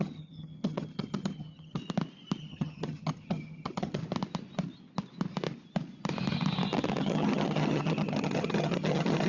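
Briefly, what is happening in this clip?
Aerial fireworks display.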